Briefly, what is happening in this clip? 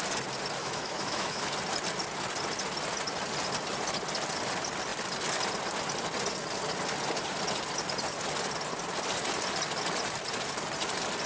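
Vehicle driving on a rough, stony dirt track, heard from inside the cab: steady road noise with a continuous fine rattle from the vehicle jolting over the surface.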